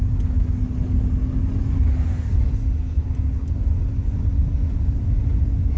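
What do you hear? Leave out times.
Van driving down a steep hill, heard from inside the cab: a continuous low rumble of engine and road.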